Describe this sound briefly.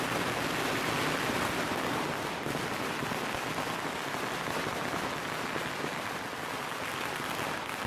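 Long strings of firecrackers going off in a continuous, dense, rapid crackle.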